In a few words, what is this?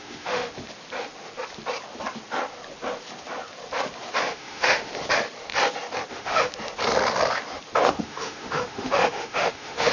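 dog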